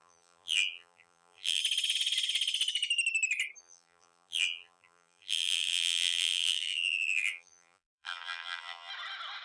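Kingfisher calling: a short, high call, then a long, shrill trill of rapid notes sliding down in pitch, then the same pattern again. Near the end a different, denser bird sound starts.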